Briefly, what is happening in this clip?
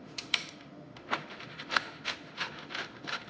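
Small screwdriver driving the little screws back into a laptop's chassis.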